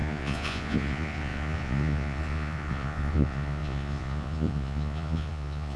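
Small engine of a motorized rail track trolley running steadily at a low idle, with scattered short knocks and clatter as the trolley is moved along the rails.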